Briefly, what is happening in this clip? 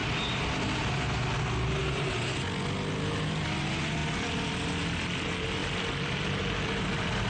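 Busy road traffic: motor scooters, cars and trucks driving past, a steady mix of engines and tyre noise.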